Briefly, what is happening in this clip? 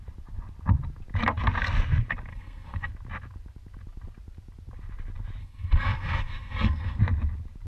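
Bike riding over dirt jumps, heard from a helmet camera: irregular thuds and rattles as it lands and rolls over bumps, with wind buffeting the microphone.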